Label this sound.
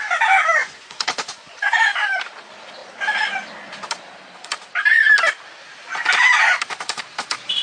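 chicken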